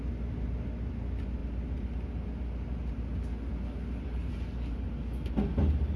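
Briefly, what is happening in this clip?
Seibu 30000 series electric train running, heard from inside the driver's cab.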